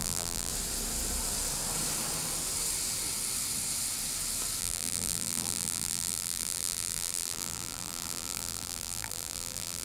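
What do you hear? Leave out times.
Scored chestnuts roasting on a wire grill over glowing charcoal in a hibachi, sizzling and hissing steadily.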